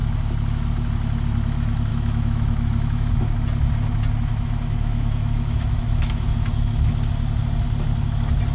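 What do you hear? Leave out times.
Kubota KX040 mini excavator's diesel engine running steadily while it carries and swings a pair of roof trusses on its forks.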